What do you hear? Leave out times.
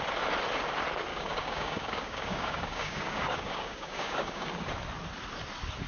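Wind buffeting the microphone while skiing downhill, with the steady hiss and scrape of skis sliding on the snow.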